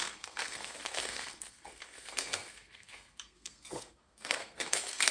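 Packaging being handled and opened, making irregular crinkles and rustles, with a short pause about four seconds in.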